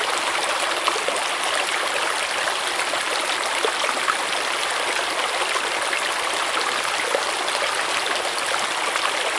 種瓜坑溪, 埔里鎮成功里 - Stream sound
Brook, Stream sound
Zoom H2n MS+XY
Nantou County, Taiwan